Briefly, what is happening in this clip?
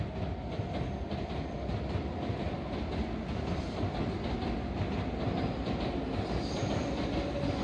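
Electric commuter train running on the rails, with repeated rail clatter and a steady high tone over a rushing noise that grows slowly louder.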